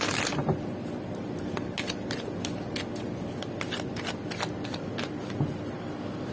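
Oracle card deck shuffled by hand: a quick run of flicking cards at the start, then scattered single card clicks as the shuffling goes on.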